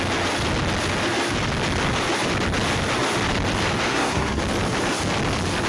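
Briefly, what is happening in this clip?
A troupe of thappu (parai) frame drums beaten hard with sticks in continuous group drumming, so loud that the recording is overloaded into a dense, unbroken distorted noise.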